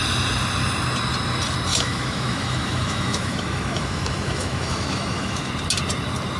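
Pressure lantern burning with a faint steady hiss over a low steady hum. Two sharp clicks, about two seconds and six seconds in, come as the lantern is handled.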